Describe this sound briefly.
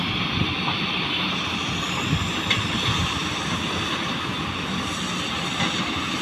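JCB and Tata Hitachi excavators working in deep mud: loud, steady diesel engine and hydraulic noise with a steady whine.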